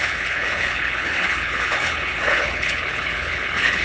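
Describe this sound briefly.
Cordless stick vacuum running steadily with a high motor whine, with grit and small debris clicking and rattling as it is sucked up off a concrete floor.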